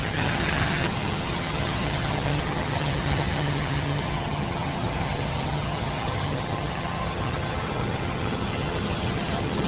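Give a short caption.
A car engine running in traffic.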